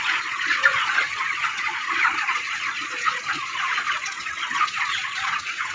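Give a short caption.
A large flock of 25-day-old broiler chickens cheeping all at once, a dense, unbroken chorus of high calls.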